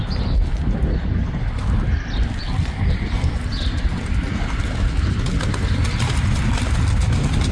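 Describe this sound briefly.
Hooves of yearling Friesian horses trotting and cantering on sand footing: a continuous run of dull thuds.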